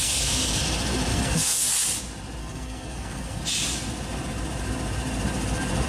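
Norfolk Southern diesel freight locomotives rolling slowly past, engines running with a low rumble, while compressed air vents in hissing bursts: a long hiss at the start, a sharper, louder one about one and a half seconds in, and a short one about three and a half seconds in.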